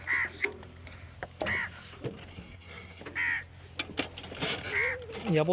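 A bird calling four times, short calls about a second and a half apart, over a low steady hum, with a few sharp clicks.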